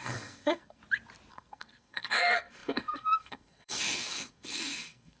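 Breathy, wheezing vocal noises from a young woman, with a short pitched squeal about two seconds in and two hissing exhalations near the end.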